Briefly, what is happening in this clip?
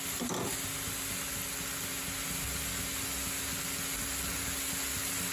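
Masala-coated chicken pieces sizzling in oil in a kadai while a spoon stirs them. Over the steady frying hiss.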